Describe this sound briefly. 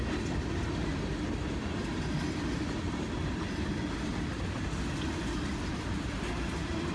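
Freight cars of a CSX freight train rolling steadily past on the track, a continuous noise of wheels on rails.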